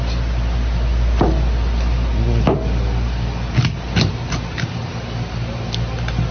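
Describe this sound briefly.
Kitchen knife cutting through the head and collar of a barred knifejaw on a cutting board.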